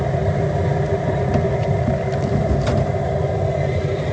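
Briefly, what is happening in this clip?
Steady low mechanical rumble, with a few sharp knocks.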